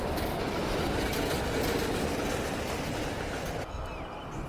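Small motorised rail cart running along the rails of a steel railway bridge, its wheels rolling on the track. The sound is steady, then gets quieter about four seconds in as the cart moves away.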